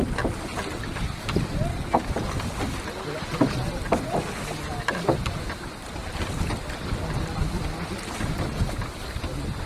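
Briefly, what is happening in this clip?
Wind buffeting the microphone over water noise aboard a Venetian rowing boat under way.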